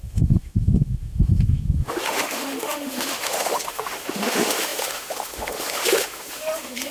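A low, uneven rumbling that cuts off about two seconds in. It is followed by a light, steady rustling and pattering as small fish are picked out of a nylon cast net on a gravel bank.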